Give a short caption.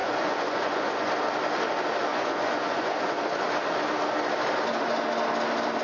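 Horizontal boring mill running steadily with a whine from its drive, taking light facing cuts across the pads of a rough casting.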